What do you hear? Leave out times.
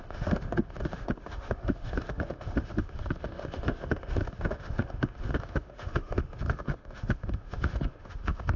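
Footsteps in dry sand at a steady walking pace, close to the microphone: a continuous run of short, scuffing steps.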